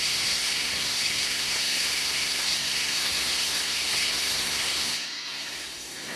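Pneumatic rivet gun hammering a hot rivet into the steel running plate of a GWR Grange-class steam locomotive: a loud, rapid, continuous rattle that stops abruptly about four and a half seconds in, leaving a fainter hiss.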